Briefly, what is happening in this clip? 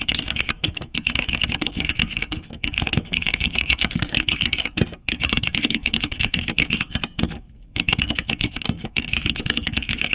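Rapid, continuous clicking and tapping, dense and uneven, broken by a few short pauses.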